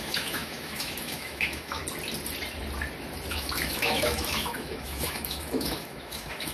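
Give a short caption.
Tap water running into a sink while a fish is rinsed and handled under it, with frequent splashes and small knocks.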